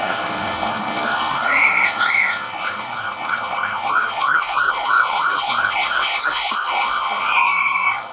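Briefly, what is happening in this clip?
Steady road noise from passing vehicles.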